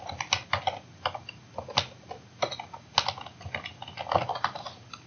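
Typing on a computer keyboard: a string of irregular keystroke clicks, some in quick runs and others spaced apart.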